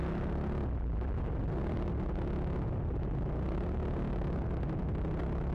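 Yamaha Mio Sporty scooter's stock single-cylinder four-stroke engine with a 28mm Keihin carburettor, running loud and steady as it rides at low speed, its pitch wavering slightly with the throttle.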